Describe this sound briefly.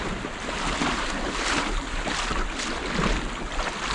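Waves slapping and splashing against the wooden hull of a small sailing canoe yawl as it runs through open-water chop. The splashes come irregularly.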